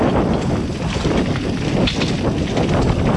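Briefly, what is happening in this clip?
Wind rushing over a helmet-mounted camera's microphone, mixed with the rumble and rattle of a Scott Gambler downhill mountain bike's tyres and frame over rocky, leaf-covered singletrack. One sharp clack late on.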